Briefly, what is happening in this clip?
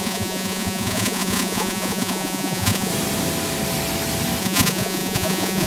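Portable electric pressure washer running steadily, its motor humming under the hiss of the water jet spraying onto a motorcycle.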